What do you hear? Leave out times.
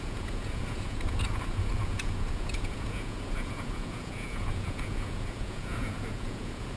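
Climbing rope being pulled up and clipped into a quickdraw's carabiner: a few faint clicks and scrapes of gate and rope, over a low rumble.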